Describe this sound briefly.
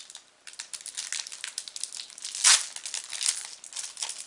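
Magic: The Gathering booster pack's foil wrapper crinkling as it is handled and opened, in irregular crackly runs.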